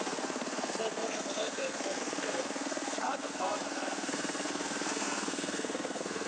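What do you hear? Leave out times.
Terrier locomotive of a ride-on miniature railway running along the track, a steady, rapid, even beat with running noise that holds throughout. Short gliding calls sound over it now and then.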